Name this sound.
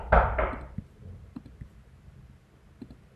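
knocking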